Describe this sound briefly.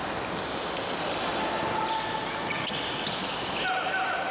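Live basketball court sound on a hardwood gym floor: a basketball being dribbled, sneakers squeaking sharply as players cut and run, with voices calling out on the court.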